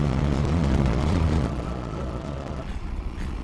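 Rocket engines of a launch vehicle climbing: a loud, deep, steady rumble, easing slightly in the last second.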